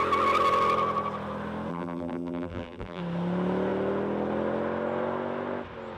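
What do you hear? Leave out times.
Mk2 Ford Focus ST's turbocharged five-cylinder engine accelerating hard from a pull-away, the revs climbing and dropping back at each gear change.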